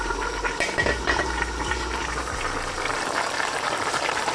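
Lamb stock and soaked sela basmati rice boiling in a large pot, a steady bubbling as the rice cooks until the water is nearly absorbed. A sharp click comes a little under a second in.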